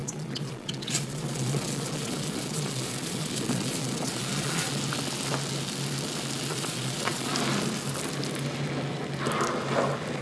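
Ground pork in liquid bubbling and sizzling at a boil in a stainless steel pan, a steady hiss with small pops. Near the end a spatula stirs through it and scrapes the pan.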